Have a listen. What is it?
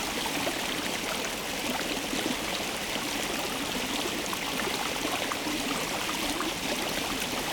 Soundscapes > Nature
Fountain in Ticino - 4 Mics
Recording of a Fountain in Ticino with the Tascam Portacapture x6 and two Audioline CM3 microphones. The four tracks were mixed together in Cubase and slightly edited (EQ).